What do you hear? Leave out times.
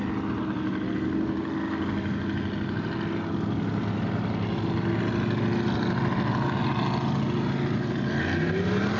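Motorboat engine running at a steady pitch.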